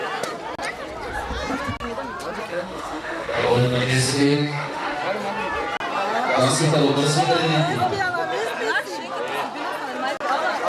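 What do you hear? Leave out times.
Several people talking at once in a party crowd.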